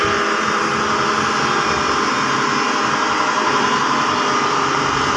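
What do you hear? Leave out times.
Caterpillar CS533E single-drum vibratory roller's diesel engine running steadily as the roller drives past close by.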